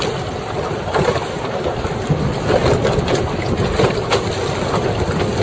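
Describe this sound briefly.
Wind buffeting the microphone over choppy water, with waves lapping and slapping against a small boat's hull in sharp knocks now and then.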